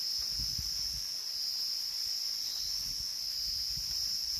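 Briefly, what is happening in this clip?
Insects chirring in a steady high-pitched drone with a faint regular pulse.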